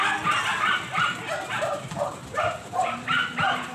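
A dog barking repeatedly in short yaps, about two or three a second.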